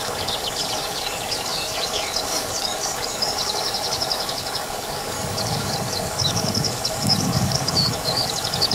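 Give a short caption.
Birds calling across open mudflats.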